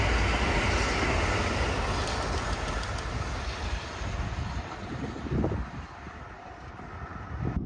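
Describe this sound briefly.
Trains passing on the line.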